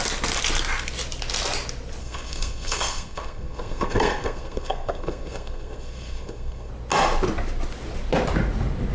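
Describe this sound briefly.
Foil wrappers of trading-card packs crinkling and tearing as packs are handled and opened, with a running patter of small clicks and rustles from cards and the cardboard box, and a few sharp knocks.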